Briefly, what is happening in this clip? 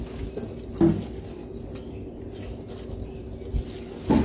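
Dry rice paper strips tossed by hand in plastic gloves in an aluminium foil pan.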